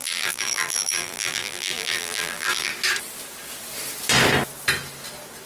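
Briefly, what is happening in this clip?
Metal parts clinking and knocking in several bunches of quick taps, as pieces of a metal stand are handled and fitted together.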